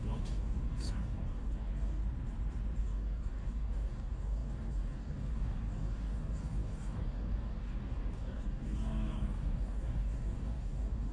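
Steady low rumble of a car's engine and tyres heard from inside the cabin while driving.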